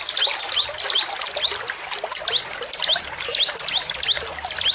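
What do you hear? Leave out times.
Bar-winged prinia (ciblek) singing persistently.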